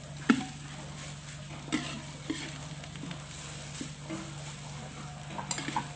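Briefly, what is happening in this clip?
Rice being stir-fried with egg and greens in a metal wok: a spatula stirs and scrapes against the pan with irregular clicks, over a steady sizzle and a low hum.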